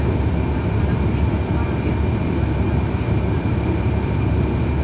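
The Cummins ISL9 diesel engine of a 2011 NABI 40-SFW transit bus running steadily, heard on board as a deep rumble with a thin, steady high whine above it.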